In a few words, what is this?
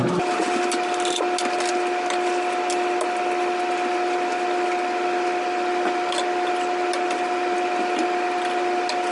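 plastic bottles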